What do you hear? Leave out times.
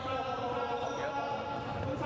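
Basketball bouncing on a hardwood gym floor during play, with players' voices calling out, all echoing in a large sports hall.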